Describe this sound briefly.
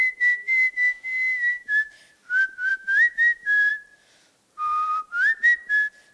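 A woman whistling a tune into a handheld microphone: a quick run of short, clear notes stepping up and down in pitch.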